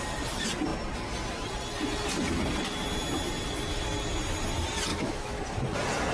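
Car assembly line ambience: a steady machinery hum with scattered clicks and knocks, a few light thuds about two seconds in. A louder hiss takes over near the end.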